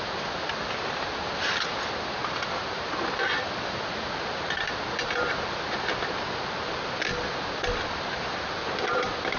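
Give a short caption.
Steady hiss of light rain, with irregular sharp clicks and clinks from a black metal mesh camping table as it is handled and set up.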